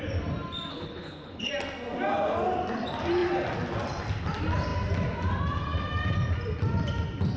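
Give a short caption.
Basketball being dribbled on an indoor court during play, its bounces mixed with players and coaches shouting, all echoing in a large sports hall.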